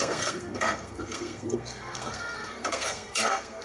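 A spoon scraping and clinking against a steel kadai as peanuts and chana dal are stirred in oil, with several sharp clinks at irregular moments, the loudest near the end.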